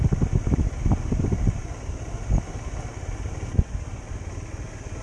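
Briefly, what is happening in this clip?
Motorcycle riding slowly over a rough dirt road, heard from a bike-mounted camera: a low, uneven rumble with many irregular surges.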